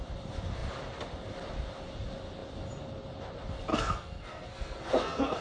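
Rear wheel of a Mitsubishi Grunder turning on its hub, raised on a lift, with a steady low rumble from the worn rear wheel bearing. A knock comes about three and a half seconds in and short squeaks about a second later.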